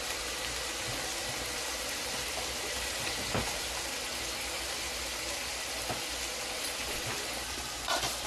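Beaten egg frying in a pan, a steady soft sizzle. Near the end, two sharp clinks of a metal spoon against a bowl as fried potatoes are tipped out.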